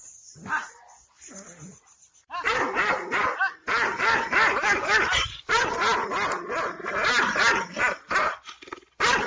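Turkish shepherd guard dog barking angrily at a stranger, a territorial warning. The barking breaks out about two and a half seconds in and runs in rapid, nearly continuous volleys with short breaks.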